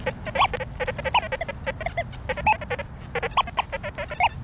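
XP Deus 2 metal detector sounding a rapid chatter of short tones that jump in pitch as the coil sweeps ground thick with iron: the 'machine gun iron' of a dense iron bed.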